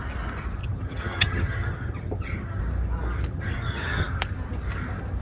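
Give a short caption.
Birds calling on and off over a low steady rumble.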